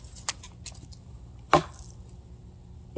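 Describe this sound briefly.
Wooden baton striking the spine of a large bushcraft knife set in a log round, splitting the wood: one knock.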